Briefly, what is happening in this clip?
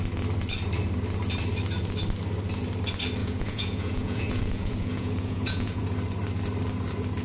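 Shielded stick (arc) welding on steel.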